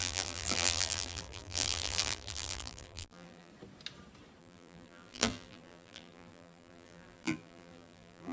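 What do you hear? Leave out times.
Plastic food bags crinkling and rustling as they are rummaged through and pulled off a refrigerator shelf, over a steady low hum.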